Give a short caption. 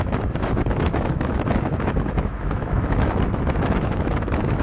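Ford Aspire TDCi diesel engine's note through a partial free-flow exhaust with an extension tip, heard right at the tailpipe as the car drives. Tyre and wind noise run under it.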